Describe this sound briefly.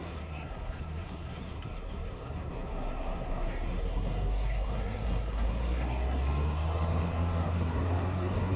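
Caterpillar 120H motor grader's diesel engine running steadily as it grades a stone-filled dirt road.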